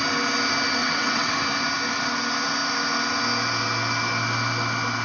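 3D printer running, its fans giving a steady whir with several steady high tones over it; the noise cuts off suddenly at the end.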